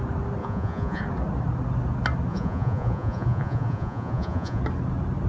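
A few sharp pops of tennis balls struck by rackets, the clearest about two seconds in, over a steady low rumble.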